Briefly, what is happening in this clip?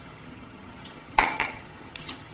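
Metal spoon stirring a thick gram-flour (besan) batter with chopped potato and onion in a stainless steel bowl: soft scraping and clinks of the spoon against the bowl.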